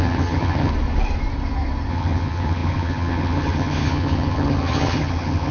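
Optare MetroCity bus with an Allison automatic gearbox, its diesel running in a steady heavy low rumble with a constant hum that grows a little stronger near the end.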